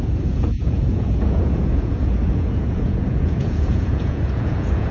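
Steady low rumble mixed with wind buffeting on a phone's microphone, with no sharp blast in it.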